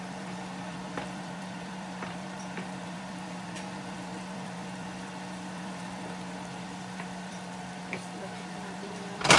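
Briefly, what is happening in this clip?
A steady low hum with a few faint clicks.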